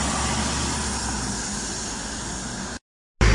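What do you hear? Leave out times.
City buses passing and pulling away in street traffic, their engines revving up as they accelerate, in several short clips cut together with brief silent gaps between them.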